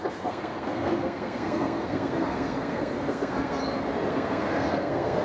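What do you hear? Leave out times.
BNSF double-stack intermodal freight train's well cars rolling past close by: a loud, steady rumble of steel wheels on rail with occasional clicks.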